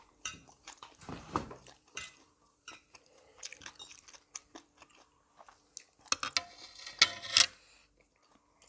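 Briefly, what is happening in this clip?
Close-up chewing and crunching of crisp fresh raw vegetables and herbs eaten with grilled pork salad, with scattered clicks.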